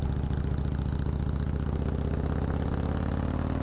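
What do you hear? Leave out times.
2010 Harley-Davidson Road King Classic's V-twin engine running through Jekyll & Hyde aftermarket exhaust while riding.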